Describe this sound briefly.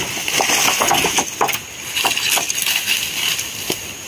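Cut wooden poles knocking and clattering against each other as they are handled and laid on a pile, with rustling and crunching through dry leaf litter and undergrowth.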